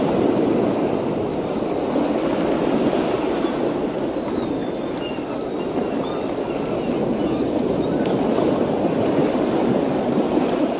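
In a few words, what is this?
waves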